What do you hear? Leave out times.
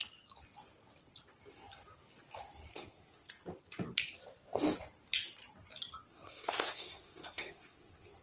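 Close-up mouth sounds of two people chewing rice and curry eaten by hand: irregular wet smacks and clicks, some louder than others.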